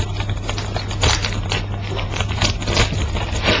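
Baseball cards and their packaging being handled: rustling and crinkling with scattered small clicks.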